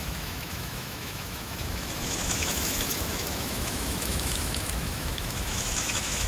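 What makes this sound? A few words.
wind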